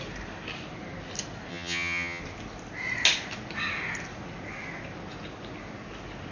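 Close-up eating by hand: fingers working rice and chicken khichuri on a plate, then wet chewing and lip smacks with a few sharp clicks, the loudest about three seconds in.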